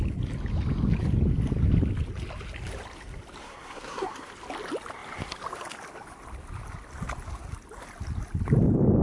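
Wind buffeting the microphone in gusts over small waves on a lake, with scattered light clicks and ticks from the water during a calmer lull in the middle.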